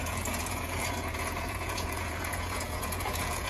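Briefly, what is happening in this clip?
Light rain falling in scattered fine ticks, over a steady low hum that does not change.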